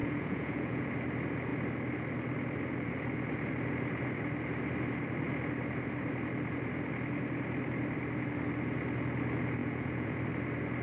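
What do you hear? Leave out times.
Massey Ferguson road-rail tractor's engine running steadily as it travels along the railway track, heard from on board, with an even, unchanging drone.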